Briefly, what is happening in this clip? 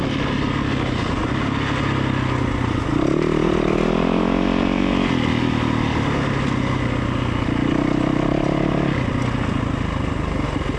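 A vehicle engine running, revving up and easing off several times so that its pitch rises and falls.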